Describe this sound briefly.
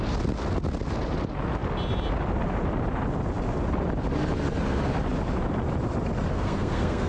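Motorcycle engine under way with wind rushing over the microphone.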